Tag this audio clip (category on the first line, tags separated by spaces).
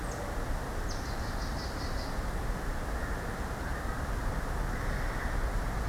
Soundscapes > Nature
nature natural-soundscape sound-installation